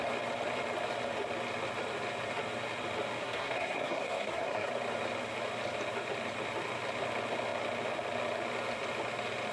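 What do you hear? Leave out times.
Tap spinning in a machine spindle, hobbing teeth into a threaded bolt pressed against it.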